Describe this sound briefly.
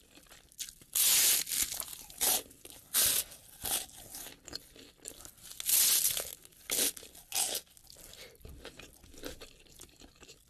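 Close-miked eating sounds: a person chewing and crunching food in the mouth.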